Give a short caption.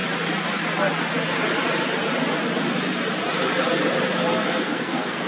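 Outdoor ambience.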